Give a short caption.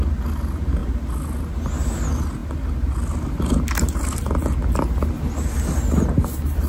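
Domestic cat purring faintly and steadily.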